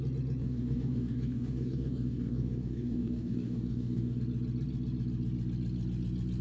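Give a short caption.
1995 Lexus LS400's 4.0-litre V8 idling steadily, a low, even exhaust note.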